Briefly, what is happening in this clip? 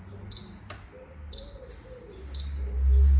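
Reebok ZR10 treadmill console beeping.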